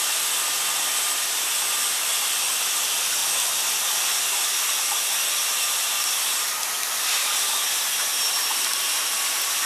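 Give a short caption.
Steady hiss with a faint, slightly wavering high whine and a few tiny ticks: the noise floor of a camera's built-in microphone with outdoor ambience.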